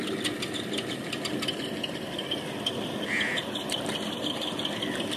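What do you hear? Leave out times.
An engine running steadily without a break, with a few short high chirps scattered through it.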